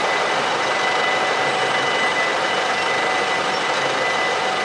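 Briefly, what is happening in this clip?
Rolling noise of a freight train moving away from a level crossing, slowly fading, with faint steady high ringing tones held throughout.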